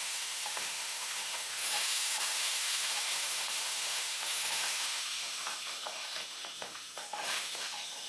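Pabda fish sizzling as they fry in hot mustard oil in a metal kadai. The sizzle jumps louder each time another fish goes into the oil, about two seconds in and again about four and a half seconds in, then gradually dies down.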